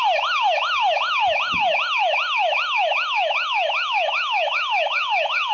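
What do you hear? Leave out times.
HOMSECUR H700 burglar alarm panel's siren sounding, set off by a triggered motion sensor while the system is armed.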